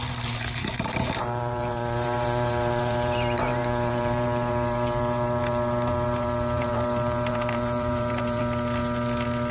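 A few clicks and rattles in the first second and a half, then the vintage Arctic Aire box fan's electric motor humming steadily with its rotor not turning: a stalled motor overheating and smoking as it burns out.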